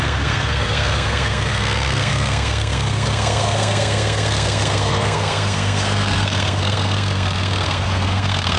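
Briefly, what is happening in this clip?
Main battle tanks driving at speed: a steady, loud low engine drone with a rushing noise of tracks and movement over it.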